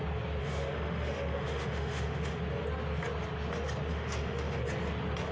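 Short, scratchy strokes of a marker drawn along fabric around the rim of a steel plate, with light ticks as it catches the plate edge, over a steady low hum.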